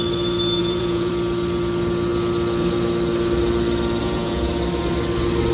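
Hydraulic power unit of a metal scrap baler running: electric motor and hydraulic pump giving a steady hum, with a high whine that fades out about half a second in.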